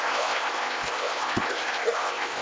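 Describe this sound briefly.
Shallow rocky stream flowing steadily over stones and pouring through a woven bamboo fish trap, with scattered short gurgling bubble sounds.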